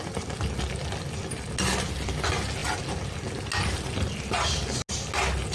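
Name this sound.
stirring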